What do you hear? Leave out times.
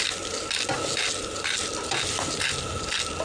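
Spatula stirring fried rice in a hot wok over a gas burner.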